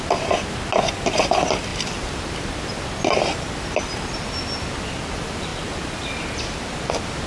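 Hands working through dry gravelly soil and leaf litter, making short scrapes and clicks while digging for a small shallow target: a quick cluster in the first two seconds, two sharper ones a little past three and four seconds in, and one faint one near the end.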